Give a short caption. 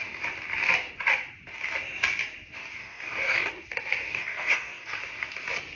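Hands working conditioner through wet, curly hair.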